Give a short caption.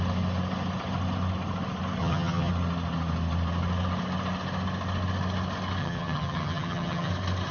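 Rice combine harvester's engine running steadily as it cuts ripe rice.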